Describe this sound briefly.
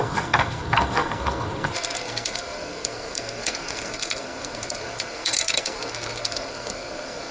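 Scattered small clicks, taps and light rattles of a computer motherboard and its parts being handled in a sheet-metal server chassis as the board is freed and lifted out.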